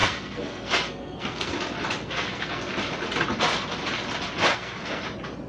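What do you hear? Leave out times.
Plastic bags rustling and containers knocking and clacking as food is handled and moved on refrigerator shelves, with a few sharper clacks among the rustling.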